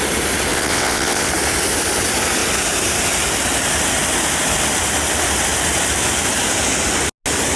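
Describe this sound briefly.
Canal water pouring over a small concrete weir, a loud steady rushing.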